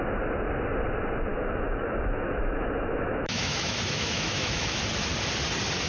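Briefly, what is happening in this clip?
Steady rushing of a small waterfall pouring into a pool.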